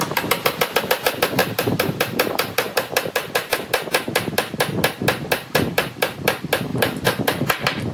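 Claw hammer tapping rapidly and lightly on a pine bed-frame joint, about five or six even strikes a second, stopping shortly before the end.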